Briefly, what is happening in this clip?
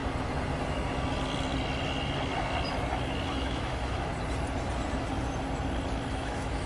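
Diesel engines of heavy earthmoving machinery and loaded dump trucks running steadily.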